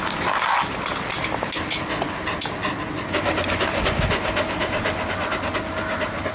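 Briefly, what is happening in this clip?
Fluffy Welsh corgi panting close by, mouth open after running.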